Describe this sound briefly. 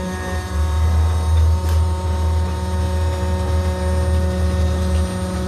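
Spindle of a 6040 CNC router running as a ball-nose end mill makes a finishing pass over 304 stainless steel under flood coolant: a steady hum with several fainter steady tones above it.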